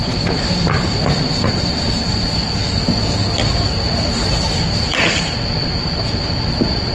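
Crickets chirping in a steady high trill. Over it come three soft knocks about half a second in and one sharp, loud crack a little over four and a half seconds in, a baseball striking a bat or a glove.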